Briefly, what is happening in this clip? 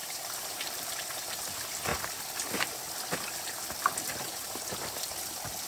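Thin streams of spring water trickling and splashing off a mossy rock ledge onto wet stones, a steady, faint splashing hiss with a few sharp clicks scattered through.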